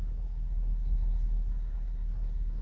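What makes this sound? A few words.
rumble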